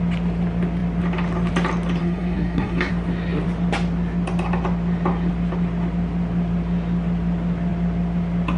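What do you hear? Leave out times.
Scattered light metallic clinks and knocks from tools and parts being handled while a motorcycle seat is refitted.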